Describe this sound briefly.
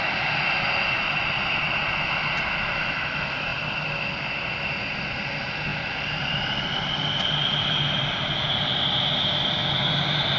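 B-1B Lancer's four General Electric F101 turbofan engines whining over a low rumble as the bomber taxis.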